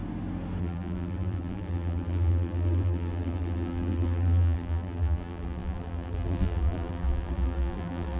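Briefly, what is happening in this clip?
TransPennine Express Class 185 diesel multiple unit moving through the station under power, its Cummins diesel engines running with a deep, steady rumble.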